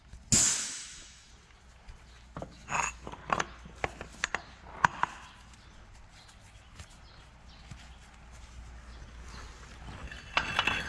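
Metal clinks and knocks from the steel yokes of a tractor PTO shaft's universal joint as they are handled and turned against each other and the concrete floor. The knocks come in scattered groups, with a short louder rush of noise about half a second in.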